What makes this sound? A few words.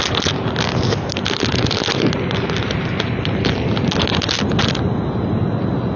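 rustling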